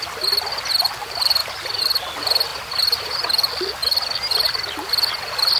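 Insect chirping steadily in a regular rhythm of about two high chirps a second, over faint outdoor hiss.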